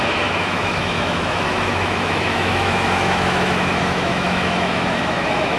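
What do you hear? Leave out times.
Airbus A320 jet engines running near idle as the airliner rolls slowly along the runway: a steady rushing noise with a faint high whine and a low hum underneath.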